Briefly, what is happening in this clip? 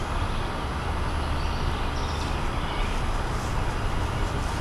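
Outdoor ambience: a steady low rumble with a few short, faint bird chirps scattered through it.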